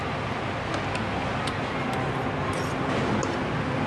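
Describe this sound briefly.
Metal spoon and fork clicking and scraping against a ceramic plate while eating, about eight light, irregular clicks over steady room noise.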